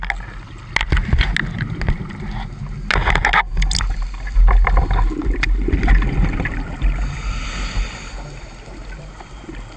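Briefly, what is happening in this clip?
Underwater sound of a dive.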